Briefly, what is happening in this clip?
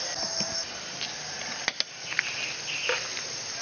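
A rooster crowing.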